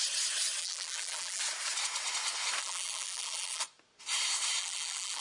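Compressed-air blower gun hissing as it blows concrete dust out of a hammer drill: one long blast that stops about three and a half seconds in, then a second short blast of about a second.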